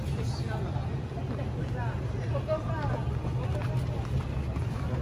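Street ambience: passers-by talking faintly over a steady low rumble.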